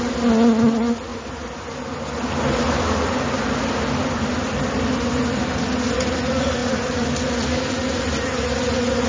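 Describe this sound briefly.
Honey bees buzzing around an open hive: a steady hum that swells briefly a few times as bees fly close.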